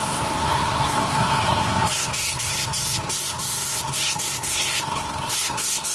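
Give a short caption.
Compressed-air equipment: a steady hiss of air spray over a running air compressor.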